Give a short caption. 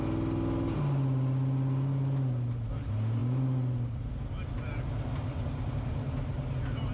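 Supercharged 427ci LS V8 with a 4.5L Whipple blower, heard from inside the car's cabin.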